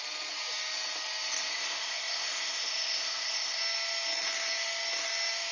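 Electric hand mixer running at a steady speed, its motor whining at a constant pitch as the beaters whisk egg, milk and oil in a stainless steel bowl, with a few faint ticks.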